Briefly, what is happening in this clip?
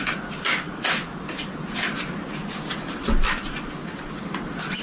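Tarot cards being handled and pulled from a spread on a table: faint, scattered light clicks and taps.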